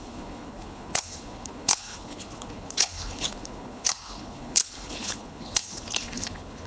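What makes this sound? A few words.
slime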